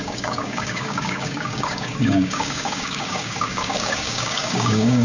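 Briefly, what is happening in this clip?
Water hissing through a toilet's supply line and fill valve into the tank as the angle stop valve under the tank is slowly opened.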